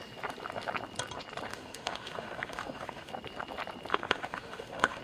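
Pot of biryani rice at a rolling boil, about half-cooked: a dense, irregular bubbling and crackling.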